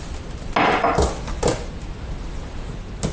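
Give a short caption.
Kitchen utensil sounds around a steel stand-mixer bowl: a spatula scraping and clinking against the bowl.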